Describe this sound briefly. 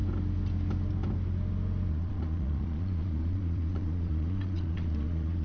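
A JCB 3-tonne mini excavator's diesel engine running steadily under digging load, heard from inside the cab. Several sharp knocks are heard as the bucket works the soil and stones in the trench.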